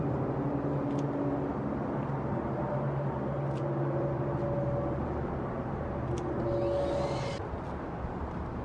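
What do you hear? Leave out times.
Steady low engine rumble, like motor traffic, with a few faint clicks.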